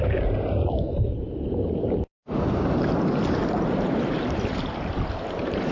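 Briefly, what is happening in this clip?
Waves and churning white water around a sea kayak, with wind buffeting the microphone.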